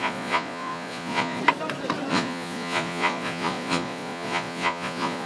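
Irregular sharp clicks and knocks, several a second, as plastic mascara bottles are set into the white holders on a rotary filling-and-capping machine's steel turntable.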